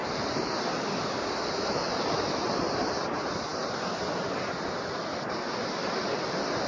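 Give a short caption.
A steady rush of sea surf breaking on a rocky shore, mixed with wind blowing on the microphone.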